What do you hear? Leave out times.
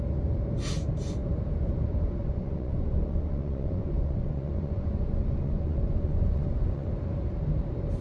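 Steady rumble of a road vehicle driving through a road tunnel: tyre and engine noise with a constant hum, and a few brief faint clicks.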